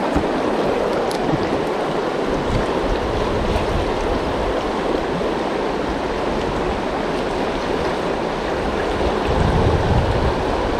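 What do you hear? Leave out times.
Steady rush of a fast, high-running river current flowing past the bank.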